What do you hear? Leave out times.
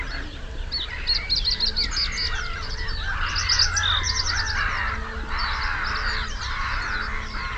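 Dawn chorus of many wild birds calling and singing at once over a marsh, with repeated rapid trills high up and lower calls layered beneath, over a low steady rumble.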